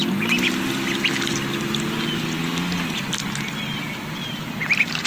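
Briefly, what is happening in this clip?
Runner ducklings peeping, many short high chirps throughout, with a few sharp splashes as they swim and peck at floating cabbage.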